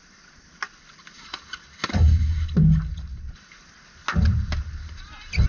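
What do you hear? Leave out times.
Field hockey training shots on goal.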